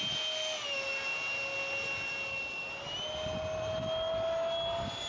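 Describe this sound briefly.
Detrum 70mm electric ducted fan of a foam-board RC jet in flight, a steady high whine that changes pitch with the throttle.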